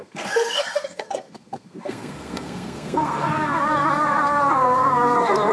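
A cat yowling: one long, wavering wail beginning about three seconds in, sliding down in pitch as it ends. It is preceded by a few brief, quieter squeaky calls.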